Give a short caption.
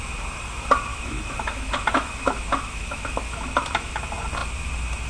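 Scattered light metallic clicks and taps of the long mounting bolt being started by hand into a GM 3.8 starter.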